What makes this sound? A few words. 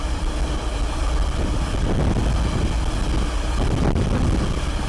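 freight train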